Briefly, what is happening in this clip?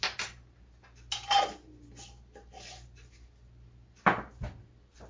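Kitchen utensils being handled: a measuring spoon, a ceramic mixing bowl and small glass spice jars clink and scrape lightly.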